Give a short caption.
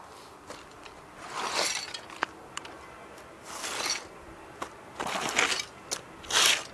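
New Rock platform boots crushing the shattered plastic of a toy police motorbike against paved ground.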